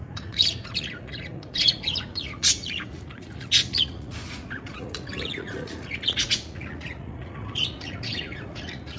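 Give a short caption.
Caged parakeets, budgerigars among them, chirping.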